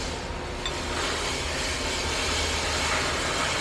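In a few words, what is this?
mechanical hum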